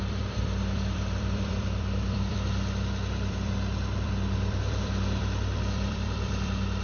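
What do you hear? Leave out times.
Diesel-era medium-duty bucket truck (2006 Chevrolet C7500 with an Altec L42M boom) engine idling steadily while the boom is powered down toward its stowed position.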